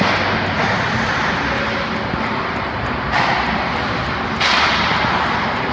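Steady hiss of an indoor ice rink, with a few sudden hissing scrapes that fade over about a second each, as of skate blades cutting the ice.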